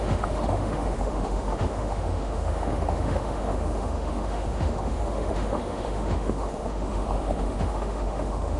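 Tomato curry sauce simmering in a pan on the stove, bubbling and popping steadily.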